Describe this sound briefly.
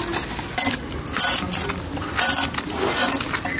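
Live climbing perch (koi fish) flapping and jumping on a hard floor.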